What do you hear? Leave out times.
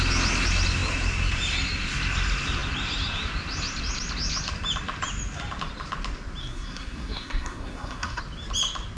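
Small birds chirping and twittering in quick, short repeated calls.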